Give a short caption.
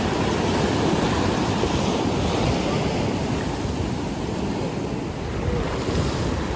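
Sea surf breaking and washing up over the sand in the shallows, with wind buffeting the microphone.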